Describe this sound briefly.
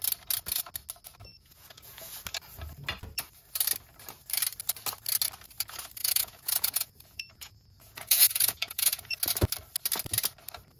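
Ratcheting torque wrench tightening the clutch pressure plate bolts: irregular runs of sharp metal clicks and clinks.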